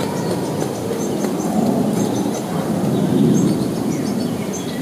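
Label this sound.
birds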